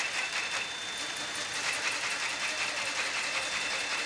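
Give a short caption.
Factory machinery running with a fast, even clatter.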